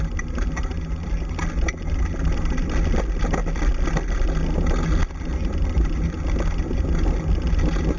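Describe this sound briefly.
Steady, loud rumble of a dryland mushing rig rolling fast over a dirt forest trail behind a pulling dog, with wind buffeting the mounted microphone.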